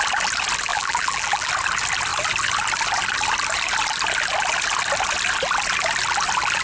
Chanceaux, France - Seine river
A few kilometers after the spring, after being a stream, now the Seine is a very small river, flowing gaily in the pastures.
29 July 2017, 17:30